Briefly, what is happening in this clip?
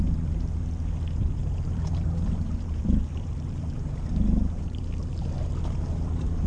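Small boat's engine idling steadily with a low hum, with a few short, louder low sounds over it.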